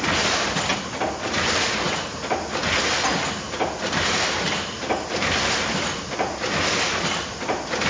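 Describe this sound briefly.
Bobst SP 1080 E automatic flatbed die-cutter running.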